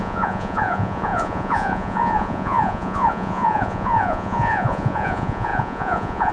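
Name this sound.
puppy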